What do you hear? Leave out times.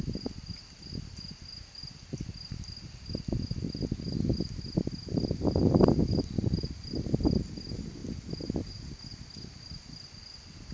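Crickets chirp throughout in a steady, even pulse.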